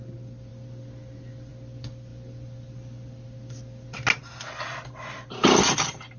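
Husqvarna 440 two-stroke chainsaw being pull-started: a loud burst about five and a half seconds in as the cord is pulled, then the engine catches and runs loud near the end. Before that there is only a faint low hum.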